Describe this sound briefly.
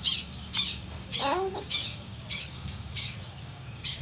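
Outdoor garden ambience.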